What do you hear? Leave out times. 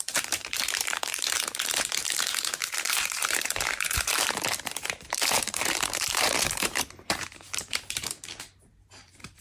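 A baseball card pack's wrapper being torn open and crinkled by hand.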